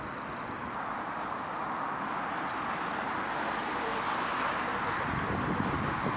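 Jet airliner engine noise: a steady, even rush that grows slowly louder.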